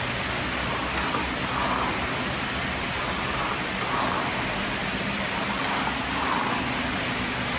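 Air rowing machine's fan flywheel whooshing steadily, swelling and easing again with each stroke of the rower.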